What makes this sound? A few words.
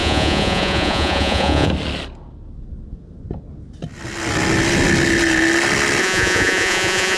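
multi-tool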